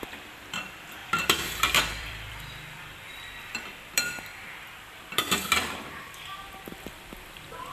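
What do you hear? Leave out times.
A metal ladle clinking and scraping against a cooking pot and ceramic bowl in several short bursts as boiled frog pieces and broth are ladled into a serving bowl.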